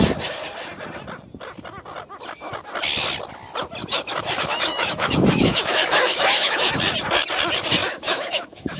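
A flock of silver gulls squawking and squealing over food, many harsh calls overlapping.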